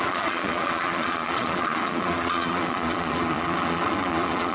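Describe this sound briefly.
Dry garlic peeling machine running steadily: an even machine hum with a band of whirring tones, a light hiss and faint scattered ticks.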